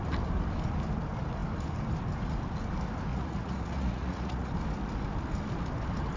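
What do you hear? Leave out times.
Steady wind and road rush from riding a bicycle.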